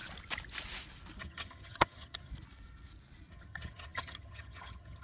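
Rustling of cut leafy brush being gathered and dragged over grass, with scattered light knocks and clicks from the tools; one sharp click about two seconds in is the loudest.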